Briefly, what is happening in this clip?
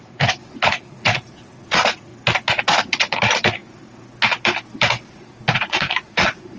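Computer keyboard being typed on.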